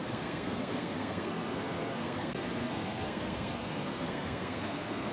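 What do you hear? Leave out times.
A shallow creek running over rocks.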